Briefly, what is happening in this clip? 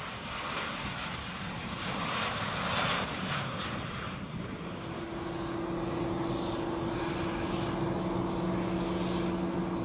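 Jet airliners' engines on the runway in a few edited passes.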